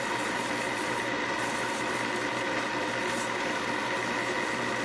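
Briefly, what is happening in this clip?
Wood lathe motor running steadily with an even whine, spinning a snakewood pen barrel on a mandrel while abrasive paper is held against the turning wood.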